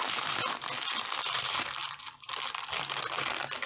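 Plastic snack bag crinkling as it is handled and pulled open. The crinkling is loud and dense for about two seconds, then lighter after a brief pause.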